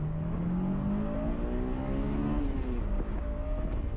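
Car engine accelerating hard, its pitch climbing steadily for about two and a half seconds, then dropping and carrying on at a steadier pitch.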